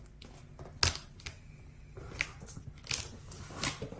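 Cardboard box being handled: a few separate knocks and scrapes against the cardboard, the sharpest about a second in.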